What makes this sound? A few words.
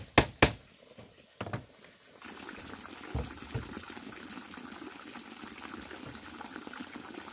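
chopping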